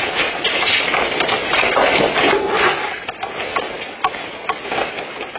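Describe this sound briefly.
Classroom furniture, shelf contents and the hook-mounted camera rattling and knocking as an earthquake shakes the building.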